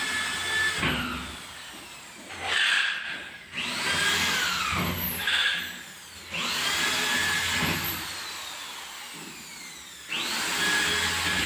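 Corded electric hand drill boring holes at the edge of a toilet partition panel, run in several bursts: the motor whines at speed, winds down in pitch each time the trigger is released and spins back up when it is pressed again.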